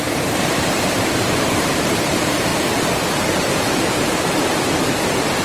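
Shallow rocky river rushing over boulders and small rapids: a steady, even rush of water.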